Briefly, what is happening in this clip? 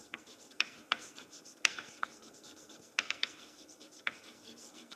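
Chalk writing on a chalkboard: irregular sharp taps and short scratches as letters are written.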